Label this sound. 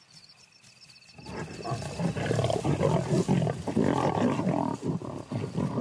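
lion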